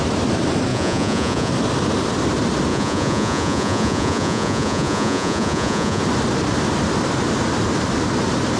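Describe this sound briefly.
Creek water rushing over rocks: a steady, loud, even rush of water.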